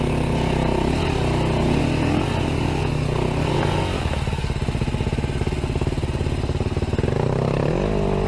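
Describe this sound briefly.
2013 Husqvarna TE310R's single-cylinder four-stroke engine running on a rough forest trail, its revs rising and falling as the throttle is worked over roots and rocks.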